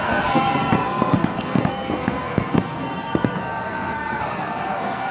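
Fireworks going off overhead: an irregular run of sharp bangs and crackles, several a second at times, with long held whistling tones running alongside.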